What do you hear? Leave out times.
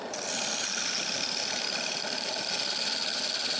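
Turning tool cutting the face of a wooden disc spinning on a wood lathe: a continuous scraping hiss of shavings peeling off.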